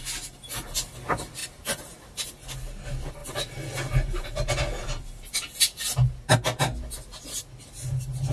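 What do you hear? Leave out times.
Hands working a film negative into a darkroom enlarger: a steady run of rubbing, scraping and light clicks.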